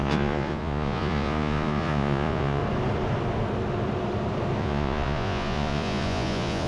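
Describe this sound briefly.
John Deere 180G excavator's diesel engine running steadily under load.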